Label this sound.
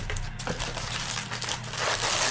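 card packs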